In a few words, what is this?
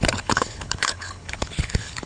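car exhaust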